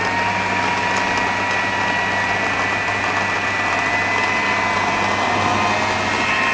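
Electric food processor motor running steadily, its blade chopping cooked spinach, a low hum under a high whine.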